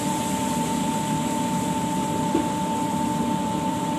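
Steady drone of commercial kitchen machinery: a fan-like hum with a constant high whine and an even hiss.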